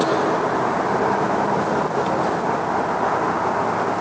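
Steady outdoor background noise: an even hiss and rumble with a faint low hum, unchanging throughout, with no distinct events.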